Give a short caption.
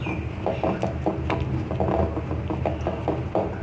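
A hand pressing and turning a chicken drumstick in a glass bowl of dry flour coating.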